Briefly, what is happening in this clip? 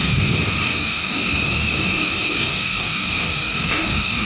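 Steady high-pitched insect drone over a low, uneven rumble.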